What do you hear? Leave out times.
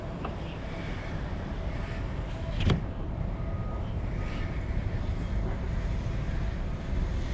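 Car running, heard from inside the cabin as a steady low rumble while it moves up the drive-thru lane.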